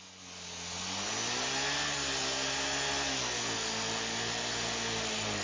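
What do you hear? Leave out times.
Engine-driven rotary rescue saw with a metal-cutting blade grinding through a steel hockey-puck padlock.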